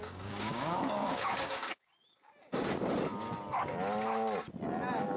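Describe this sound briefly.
Rank cattle bellowing as border collies face them down in a pen.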